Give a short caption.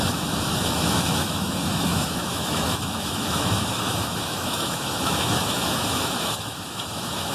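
Heavy thunderstorm rain pouring steadily.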